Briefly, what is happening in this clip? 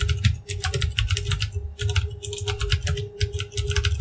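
Typing on a computer keyboard: runs of rapid keystrokes broken by short pauses, over a faint steady hum.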